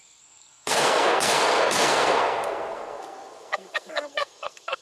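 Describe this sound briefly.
A shot timer's start beep.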